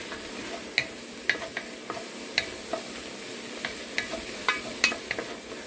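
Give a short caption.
Onions, garlic and ginger sizzling in oil in an enamelled Dutch oven. A wooden spoon stirs and scrapes against the pot, making sharp, irregular clicks over the steady sizzle.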